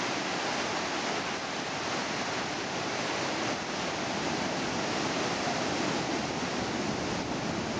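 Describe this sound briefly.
Floodwater pouring through a reservoir's spillway gates and churning in the channel below: a loud, steady rush of white water after heavy rain.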